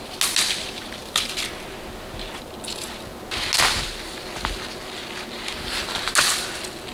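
Spruce branches being cut or snapped off, heard as a handful of sharp, separate cracks a second or more apart, the loudest about three and a half seconds in.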